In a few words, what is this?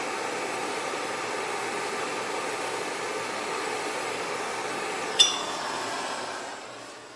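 propane torch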